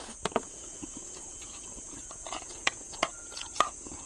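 Spoons tapping and scraping on plates in a few short sharp clicks while eating, over a steady high-pitched insect chorus.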